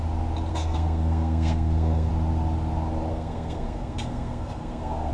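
A few scattered light clicks and taps from hand work on a battery's terminal connections, over a steady low hum.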